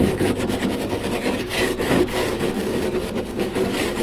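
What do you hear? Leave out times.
A hand scrub brush rubbing rapidly back and forth on the painted steel door of a Chevy Silverado 2500HD, a steady rasping scrub as it lifts off grime. It begins with a single knock.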